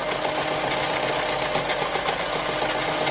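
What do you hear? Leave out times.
Veritas Automatic 8014/3 semi-industrial sewing machine starting up and running at a steady speed, stitching a decorative pattern stitch. A constant motor hum lies under a fast, even needle clatter.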